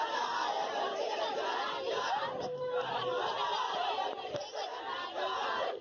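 A group of children and adults shouting and cheering together, many voices at once without a break.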